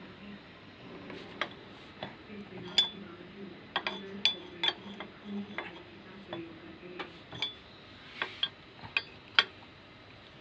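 Open-end spanner clinking against a hex bolt and the metal housing as it is fitted and worked: a dozen or so sharp, irregular metallic clinks, some with a short high ring, over a faint low hum that fades about halfway through.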